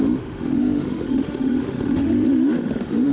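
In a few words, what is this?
dirt bike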